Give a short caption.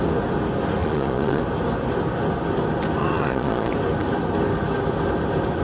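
Large drum fan running with a steady whirring drone.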